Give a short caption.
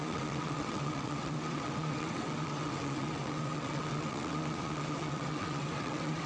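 A row of mustard oil expellers running under load: electric motors driving the screw presses through multi-V-belt pulleys. The sound is a loud, steady mechanical drone with a low hum and a fainter higher whine.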